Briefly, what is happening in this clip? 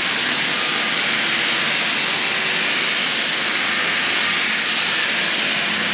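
Marble-working machinery running with a steady, loud hiss.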